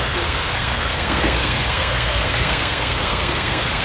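Steady rushing of water from a courtyard waterfall feature.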